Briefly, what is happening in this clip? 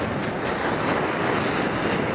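Steady wind noise on the camera microphone mixed with the hiss of skis sliding and carving on packed snow during a downhill run.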